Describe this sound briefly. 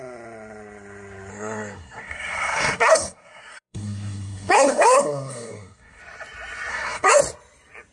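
Rottweiler growling and barking aggressively: long low growls broken by about a dozen sharp barks, some in quick runs of two or three.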